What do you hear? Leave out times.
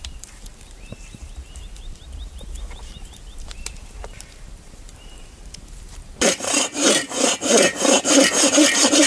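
Hand saw cutting through a wooden log with quick, even back-and-forth strokes.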